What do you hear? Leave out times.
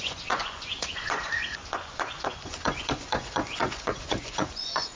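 A hand blade working a wooden log.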